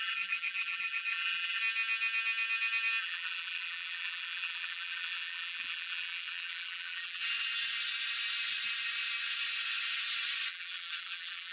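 Cicada singing: a loud, high, rapidly pulsed call in short repeated phrases that, about two and a half seconds in, turns into a continuous shrill buzz.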